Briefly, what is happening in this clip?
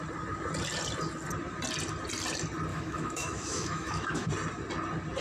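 Water poured repeatedly from a steel tumbler into a pot of chicken biryani masala, splashing into the liquid, with short splashes and clinks throughout.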